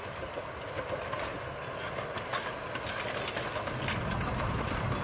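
Narrow-gauge steam train running on the line, its wheels clicking over the rails, growing louder, with a low rumble building about four seconds in.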